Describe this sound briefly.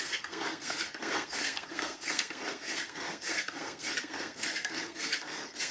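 Manual pull-cord food chopper being worked fast.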